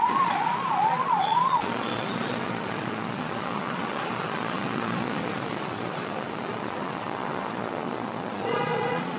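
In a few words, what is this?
siren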